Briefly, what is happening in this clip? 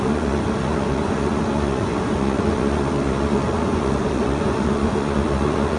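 Steady cabin noise inside a Bombardier CRJ-200 regional jet in flight: the low, even drone of its two rear-mounted General Electric CF34 turbofans mixed with the rush of air past the fuselage, unchanging throughout.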